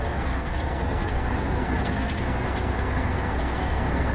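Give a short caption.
Scania N113CRB single-decker bus with a Voith automatic gearbox, heard from inside the saloon while under way.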